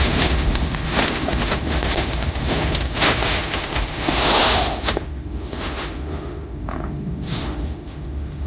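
Footsteps crunching and rustling through dry fallen leaves on a forest floor, busiest in the first half and sparser after, with one sharp click about a quarter of the way in.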